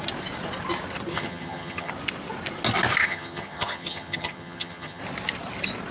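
Eating at a table: scattered small clicks and clinks of a spoon and fingers against plates and food, with a quick cluster of sharper clinks about two and a half seconds in.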